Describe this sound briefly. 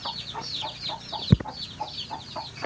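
Chicks peeping without pause in short, high, falling notes while the mother hen clucks in quick runs as she scratches for food, the call a hen uses to bring her chicks to food.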